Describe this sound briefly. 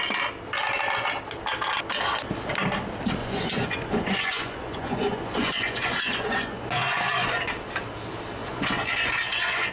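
Cordless DeWalt 20V impact driver hammering in a long series of short bursts with brief pauses between, backing off the PB Blaster-soaked exhaust header flange nuts on a motorcycle engine.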